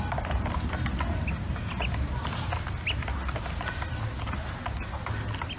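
Newly hatched ducklings in a plastic basin: many light, quick taps of bills and feet on the plastic as they peck at feed, with a few short high peeps.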